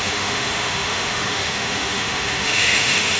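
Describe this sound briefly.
Belt grinder running with a small contact wheel while a Timascus (layered titanium) pocket clip is ground against it by hand, taking off material in bites. The motor hum stays steady.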